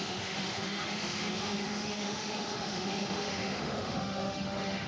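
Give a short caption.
Several flat-track racing motorcycle engines running hard at once, their pitch rising and falling over and over as they overlap.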